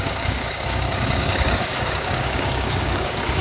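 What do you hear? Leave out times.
Mahindra 265 DI tractor's three-cylinder diesel engine running steadily under load as it pulls a spring-tine cultivator through the soil.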